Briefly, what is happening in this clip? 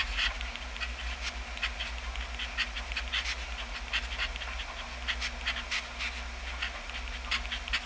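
Extra-fine steel nib of a TWSBI ECO fountain pen scratching across 75 g paper while writing Japanese characters: a quick, uneven run of short strokes and small ticks as the nib lands and lifts, with brief pauses between characters.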